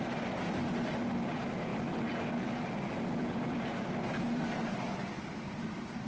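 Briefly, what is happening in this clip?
Passenger train's diesel locomotive sounding its horn as it approaches.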